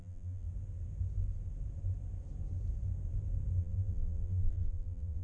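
Steady low rumble of a Škoda car's engine and tyres heard from inside the cabin as it drives slowly, growing a little louder just past the middle.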